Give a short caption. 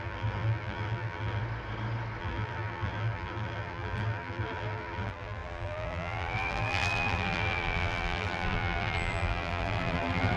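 An armoured vehicle's diesel engine idles steadily.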